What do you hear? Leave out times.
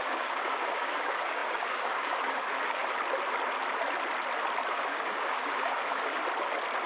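Small forest stream running over rocks in little cascades: a steady, even rush of water.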